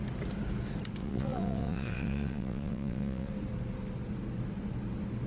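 Car engine idling, a steady low hum heard from inside the cabin.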